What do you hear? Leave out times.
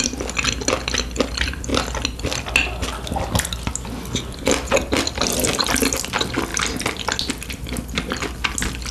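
Close-miked wet chewing and mouth sounds of a person eating, a steady run of small smacks and crackles.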